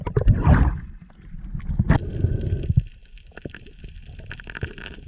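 Water gurgling and sloshing around a camera as it goes under, then muffled underwater noise full of small clicks, with a sharp knock about one and a half seconds in and another loud gurgling surge near the end.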